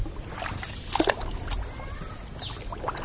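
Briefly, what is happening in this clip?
Water-side sounds: scattered short splashes and knocks.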